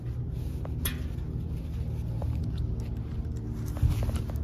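Hard plastic connector cap pressed into the top of a steel shelf upright, giving one sharp click about a second in, then a few lighter clicks and handling taps near the end, over a steady low rumble.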